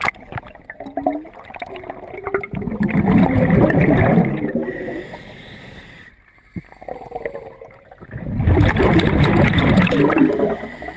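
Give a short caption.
Scuba diver breathing on a regulator underwater.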